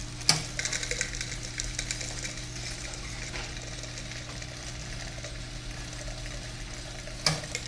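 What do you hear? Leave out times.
Capsule counting machine running: a steady hum from its vibrating feeder under the rattling hiss of capsules sliding along the trays.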